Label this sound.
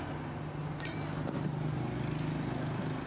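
engine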